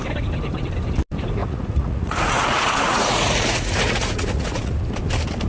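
Wind buffeting the microphone as a steady low rumble, swelling into a louder rush about two seconds in. The audio cuts out for an instant shortly before that.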